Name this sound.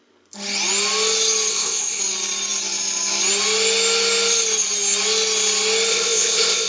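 rotary tool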